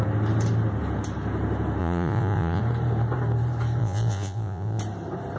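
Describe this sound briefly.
City transit bus in motion, heard from inside the passenger cabin: a steady low engine drone that swells and eases.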